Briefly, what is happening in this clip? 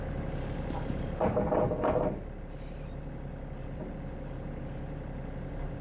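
Tractor engine idling steadily, with a few knocks and clatters over it.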